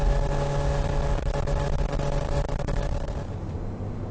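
Mercury outboard motor running steadily at speed, a steady engine note over the rush of wind and water as the boat moves. About three seconds in it cuts to a steadier, lower outdoor rumble.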